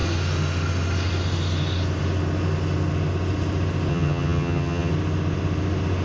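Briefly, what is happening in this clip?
Cat 315C L excavator's diesel engine running steadily at working throttle, heard from inside the cab.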